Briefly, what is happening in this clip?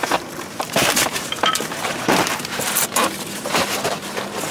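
Hands rummaging through dumpster trash: styrofoam, cardboard boxes and plastic bags being shifted, crinkled and crunched in a continuous run of rustles, crackles and knocks.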